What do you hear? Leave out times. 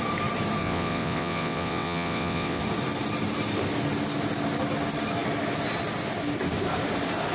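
Semi-automatic box-making production line running: a steady mechanical din with a strong high hiss and a constant low hum.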